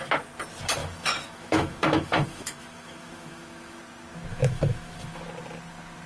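Handling noises: a cordless circular saw's metal base and an aluminium guide track knocked and shifted about on a plywood bench. A quick run of light clicks and knocks comes in the first three seconds, then a duller thump about four and a half seconds in as the saw is tipped up.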